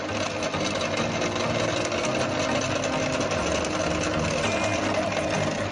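Large stainless-steel meat grinder running steadily, a continuous whirring rattle as its auger turns while slime is fed into the hopper.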